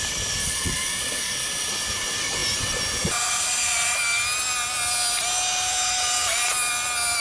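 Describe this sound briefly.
Small electric motors and gearboxes of a Huina radio-controlled excavator whining as it works, the pitch shifting in steps as different motors start and stop.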